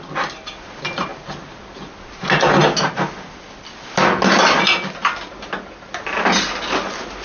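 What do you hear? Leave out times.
Irregular scraping strokes of a hand tool on metal.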